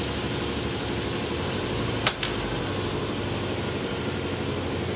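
A single shot from an FX Dreamline Pup .22 PCP air rifle on its low 15 foot-pound power setting: one sharp crack about two seconds in, with a fainter click a split second after. A steady low hum runs underneath.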